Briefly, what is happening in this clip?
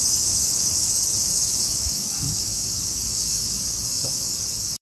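A steady chorus of cicadas buzzing.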